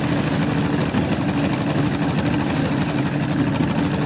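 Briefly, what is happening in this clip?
Mariner Magnum 150 outboard, a V6 two-stroke, running steadily as it pushes the boat along, with a steady low drone.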